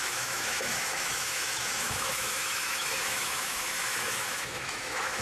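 Marinated chicken drumsticks frying in hot olive oil in a kadai: a steady, loud sizzle, with a few light scrapes as a spatula turns the pieces.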